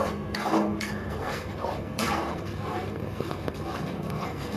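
Spatula stirring and scraping in an aluminium kadai, with three sharp clacks of the spatula against the pan in the first half.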